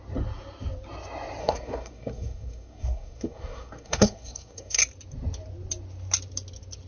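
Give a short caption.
Handling noise over a workbench: scattered small clicks, taps and rattles as hands work the wire connectors and the wiring of an opened hammer drill and pick up a roll of vinyl electrical tape.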